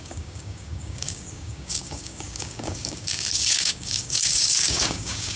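A stick raking and poking through dry pine needles and dead leaves: faint rustling and crackling in several short bursts, the loudest just past the middle.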